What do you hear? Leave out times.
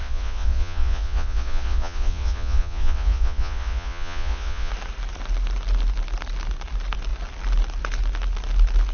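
Steady rain falling, with many sharp drop strikes over an even hiss and a constant low rumble underneath.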